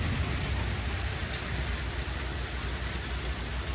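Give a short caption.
Komatsu D31P bulldozer's diesel engine working under load.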